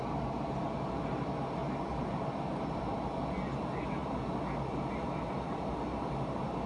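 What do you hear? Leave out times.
Steady airflow and engine noise inside the cabin of a McDonnell Douglas MD-88 airliner in flight: an even rushing at a constant level with a faint steady hum.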